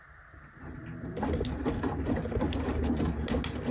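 Samsung front-loading washing machine's drum starting to turn again about a second in: a low motor hum with wet laundry sloshing and dropping in the drum, and a few sharp clicks, the loudest a quick pair past the middle.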